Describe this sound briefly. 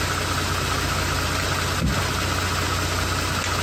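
A 3.6-litre V6 engine idling steadily, keeping the 8-speed automatic transmission running and warming during its fluid fill and level check.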